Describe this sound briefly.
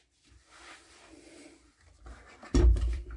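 A two-stroke petrol string trimmer and tools being handled.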